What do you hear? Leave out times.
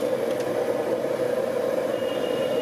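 Samosas deep-frying in a kadai of hot oil: a steady, unbroken sizzle and bubbling.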